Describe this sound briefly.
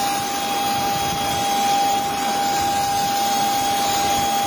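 Jet aircraft engine running steadily: a constant high whine over an even rushing noise.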